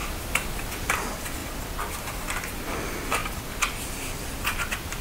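Irregular small clicks and taps of hard plastic being handled: a Boya MM1 microphone being fitted onto a 3D-printed cold shoe mount on a small tripod.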